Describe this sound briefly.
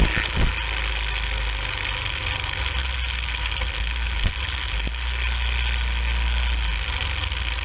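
Go-kart engine running under way on snow, with a heavy low rumble and occasional knocks.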